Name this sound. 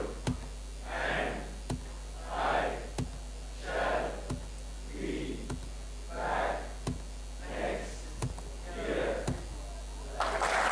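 speech and clicks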